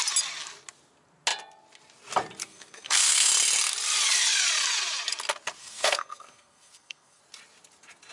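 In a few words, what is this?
impact wrench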